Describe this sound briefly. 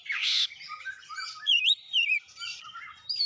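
Oriental magpie-robin (kacer) singing loudly: fast, varied phrases of quick rising and falling whistled notes, broken by short pauses.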